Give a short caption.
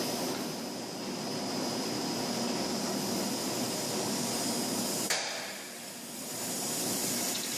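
Plastic-drum blow-moulding machine running: loud, continuous machinery noise.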